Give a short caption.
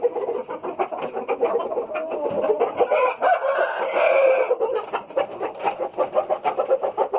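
Many chickens clucking and young roosters crowing, their calls overlapping in a continuous loud din, with a few longer crows standing out.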